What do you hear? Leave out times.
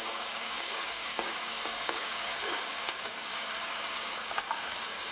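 Diced tomatoes tipped into hot oil with frying onions in a stainless steel pan.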